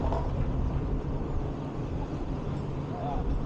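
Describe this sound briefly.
Komatsu tracked excavator's diesel engine running steadily at a demolition site, a constant low hum with street noise around it.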